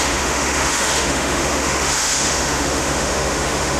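Volkswagen T4 camper van driving on a country road, heard from inside the cab: a steady engine drone under tyre and wind roar. The rushing noise swells briefly twice, about one and two seconds in, as oncoming vehicles pass.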